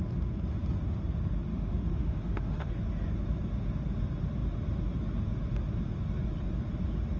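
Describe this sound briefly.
Steady low cabin noise of a Boeing 737-800 on final approach with the flaps extended: its CFM56-7 turbofans and the airflow over the wing heard from a window seat. A few faint clicks sound over it.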